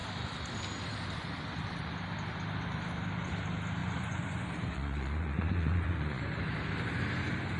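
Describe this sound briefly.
Street traffic.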